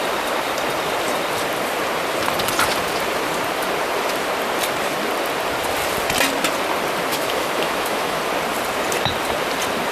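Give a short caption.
Steady rush of flowing water, with a few scattered sharp clicks or knocks.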